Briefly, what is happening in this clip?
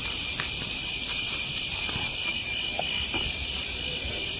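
Night chorus of crickets and other insects: steady high-pitched trilling.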